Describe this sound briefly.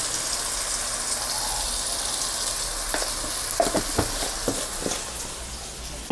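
Spatula stirring and scraping sliced shallots and vegetables around a wok over a steady sizzle of frying sauce.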